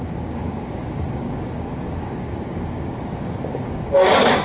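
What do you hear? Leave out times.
Steady hum of gym room noise.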